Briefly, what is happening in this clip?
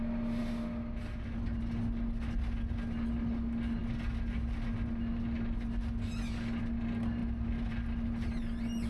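A diesel-electric locomotive running along the track, with a steady engine hum over a dense rumble of wheels on rail.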